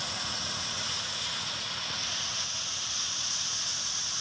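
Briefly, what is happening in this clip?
Tractor-driven wheat thresher running steadily: the tractor engine's drone under a loud, high hiss from the threshing drum, driven through the PTO shaft and belts.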